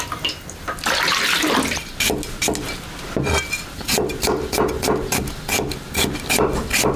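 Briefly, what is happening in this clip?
Kitchen work with water and utensils: splashing water.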